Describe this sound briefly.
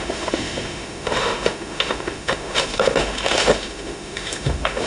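Plastic shrink wrap being torn and crinkled off a cardboard trading-card hobby box, in irregular crackles and sharper rips.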